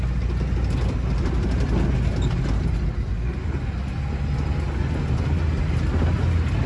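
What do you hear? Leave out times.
Car engine running under load and tyres rolling over a rough dirt road, heard from inside the cabin as a steady low rumble with road noise.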